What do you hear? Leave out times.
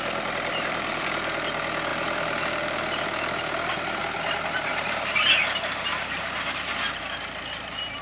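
A FiatAgri 70-90 tractor's four-cylinder diesel engine runs steadily under load while pulling a row-crop cultivator between maize rows.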